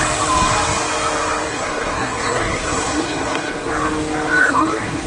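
Engine of a quarter-scale Tiger Moth RC model biplane in flight: a steady drone that slowly fades as the plane flies away. A brief sharp click comes right at the start.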